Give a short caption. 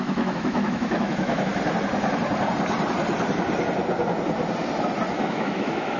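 Steam-hauled passenger train passing close by at speed: the steady rumble of the locomotive and a long rake of coaches, with the wheels clickety-clacking over rail joints.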